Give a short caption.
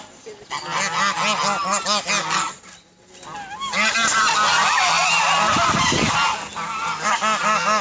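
A flock of white domestic geese honking over and over in a fast, overlapping chatter of short calls that rise and fall in pitch, with a few brief lulls.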